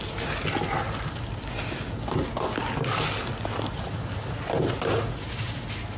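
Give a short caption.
A spatula scraping and knocking against glass mixing bowls as thick cake batter is poured, scraped and stirred. A series of sharp clinks and knocks comes at uneven intervals.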